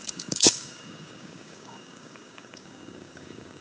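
Craft tools handled on a tabletop: a few light clicks and one sharper knock in the first second as the mini ink blending tool and ink pad are picked up and set down, then quiet room tone with faint ticks as the foam tool is dabbed onto the ink pad.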